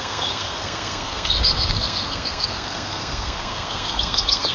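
Small songbird singing two quick runs of high chirps, about one and a half seconds in and again near the end, over a faint low rumble.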